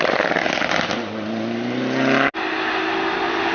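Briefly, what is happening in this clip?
Rally cars at speed on a tarmac stage, passing one after another: each engine revs hard, its pitch falling and climbing sharply through gear changes as it brakes and accelerates past.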